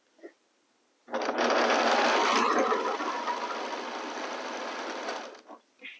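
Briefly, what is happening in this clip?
Electric sewing machine stitching a seam in two runs.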